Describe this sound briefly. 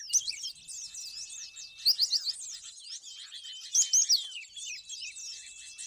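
Cinereous tit (gelatik batu) calls from a bird-lure track: dense high chirping.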